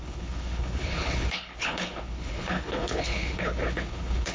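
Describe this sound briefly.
Plastic LEGO bricks clicking and clattering as hands fit them together and set them down on a wooden table, a string of sharp clicks.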